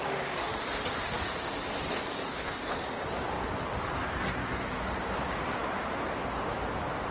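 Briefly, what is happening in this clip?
Road traffic on a multi-lane highway: a steady rush of tyres and engines.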